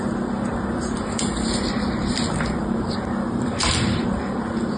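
A bar of hard soap being handled on a paper-covered surface: a few light taps and clicks, with one soft knock a little under four seconds in, over a steady low background hum.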